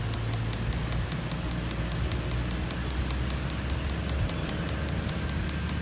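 Wind rumbling on the microphone, with a steady, even ticking at about five ticks a second throughout.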